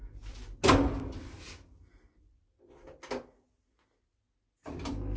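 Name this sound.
elevator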